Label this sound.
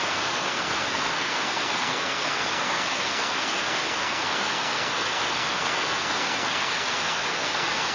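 rain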